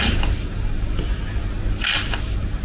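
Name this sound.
remote control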